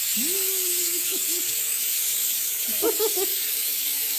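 A steady, loud hiss that starts abruptly, with faint voice-like sounds behind it a couple of times.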